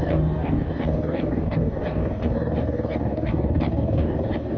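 Motorcycle engine running steadily, with a light regular ticking about three times a second over it.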